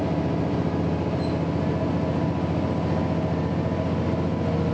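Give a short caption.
KiHa 110 series diesel railcar pulling away from a station, heard from inside the passenger cabin. The diesel engine runs under load as the train gathers speed.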